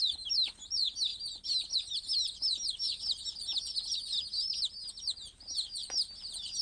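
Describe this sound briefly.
A brood of young chicks peeping continuously, a dense chorus of short, high chirps.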